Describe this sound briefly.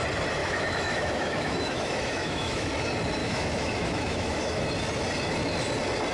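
Intermodal freight train's double-stack cars rolling past, a steady rumble of steel wheels on rail with faint high wheel squeal drifting in and out.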